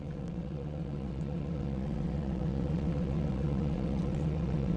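1985 Camaro IROC-Z's Tuned Port Injection V8 idling steadily, slowly getting a little louder.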